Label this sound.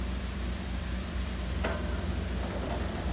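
pile hammer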